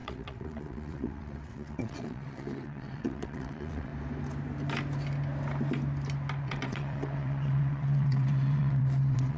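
Wiring-harness wires and metal spade connectors being handled and pushed on, giving scattered small clicks and light rattles. Under them runs a steady low hum that grows louder in the second half.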